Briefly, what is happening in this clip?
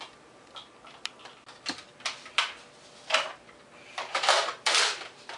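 Plastic clacks and short sliding rasps of a Nerf Recon blaster being handled and primed, coming in irregular bunches with quieter gaps.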